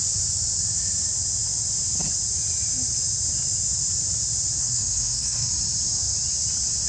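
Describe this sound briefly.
Steady high-pitched insect chorus droning without a break.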